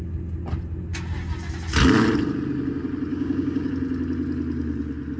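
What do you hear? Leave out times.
Boosted 2014 Ford Mustang GT 5.0 V8 with Dynatech longtube headers and Borla exhaust, idling.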